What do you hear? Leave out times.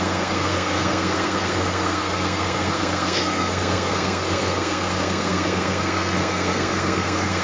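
A steady low hum with an even hiss and a thin high whine over it, unchanging.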